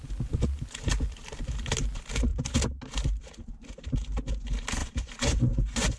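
Plastic vacuum-bag film crinkling and sealant tape tearing as gloved hands peel them off a vacuum-infusion mould: a run of irregular crackles and short rips.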